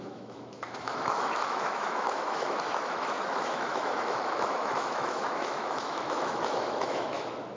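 Audience applauding, starting about a second in, holding steady, and fading out near the end.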